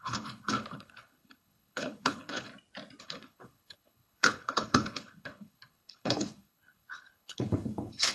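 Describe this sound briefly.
Small screws being driven into a black metal PiKVM enclosure with a precision screwdriver: several spurts of rapid ticking and scraping as the screws turn, between sharp clicks and knocks as the case is handled on the desk.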